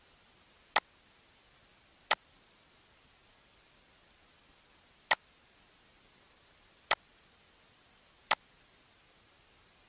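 Five sharp computer mouse clicks at irregular intervals, over near-silent room tone.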